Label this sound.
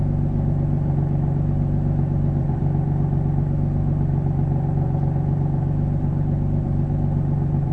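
car engine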